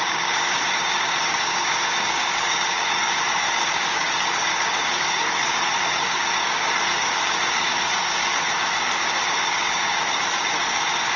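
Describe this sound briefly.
Heavy diesel engine on a boom pump truck running steadily at idle, with a steady high whine over the engine noise.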